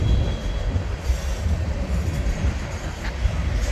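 Freight train of loaded grain hopper cars rolling past: a continuous heavy low rumble of steel wheels on rail, with a faint high wheel squeal during the first second.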